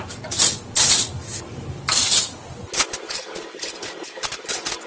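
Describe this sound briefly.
Paper cupcake liners being separated and pressed into a metal muffin tin.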